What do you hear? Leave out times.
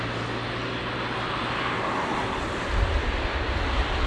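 Boeing 737 MAX 8 jet's CFM LEAP-1B turbofan engines at takeoff power as the airliner rolls down the runway and climbs away. The sound is a continuous jet roar.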